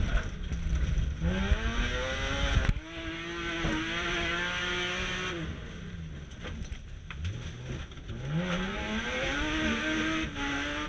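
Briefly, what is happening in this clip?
BMW E36 Compact's M3 straight-six engine heard from inside the cabin under hard racing use, its pitch climbing and dropping again and again through gear changes and lifts off the throttle.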